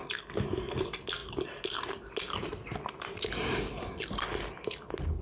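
Close-up eating sounds of a person chewing salted iwashi sardine taken by hand: irregular wet smacks and sharp mouth clicks, several a second.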